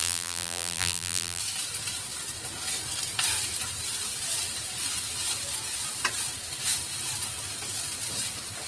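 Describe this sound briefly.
Shredded boiled chicken sizzling in a little hot oil in a nonstick kadai and being stirred with a plastic spatula: a steady frying hiss, with the spatula's scrapes and taps on the pan now and then.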